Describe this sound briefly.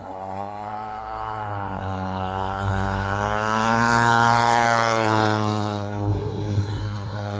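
Two large radio-controlled scale warplanes flying together, among them an A-24 Banshee on a single-cylinder two-stroke gasoline engine, their engines and propellers running steadily.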